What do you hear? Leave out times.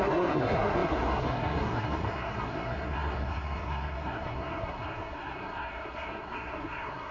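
Railroad crossing bells ringing steadily while a light rail train passes.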